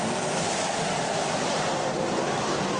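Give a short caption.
Several winged sprint cars' V8 engines racing around a dirt oval: a continuous loud drone whose pitch wavers up and down as the cars lap.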